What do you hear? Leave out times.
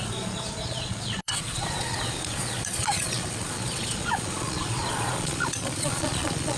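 Birds chirping in many short, quick calls over a steady low rumble.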